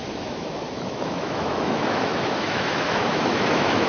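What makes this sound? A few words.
ocean waves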